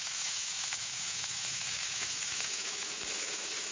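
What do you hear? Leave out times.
Burger patties frying in a Trangia camp-stove pan: a steady sizzle, with a few faint ticks.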